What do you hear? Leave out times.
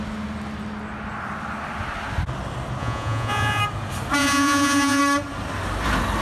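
Trucks passing with their engines running and sounding their horns.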